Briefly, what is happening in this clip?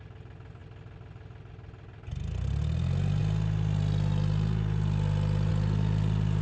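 John Deere 5045D tractor's three-cylinder diesel engine idling.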